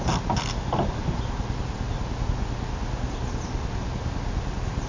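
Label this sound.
ratchet wrench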